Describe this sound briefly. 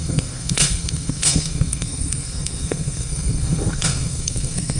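Wood fire crackling in a fireplace: irregular sharp pops and snaps, a few much louder than the rest, over a low steady rumble.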